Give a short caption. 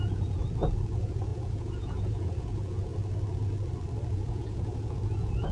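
Steady low rumble of an idling boat motor.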